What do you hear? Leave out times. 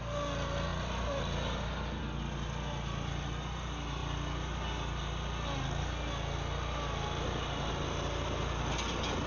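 Exmark stand-on zero-turn mower's engine running steadily as it is driven across the lawn.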